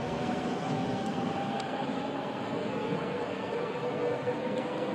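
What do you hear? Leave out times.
Double-deck electric passenger train moving under a station roof: a steady rumble with a whine from the traction motors, rising gently in pitch as it gathers speed.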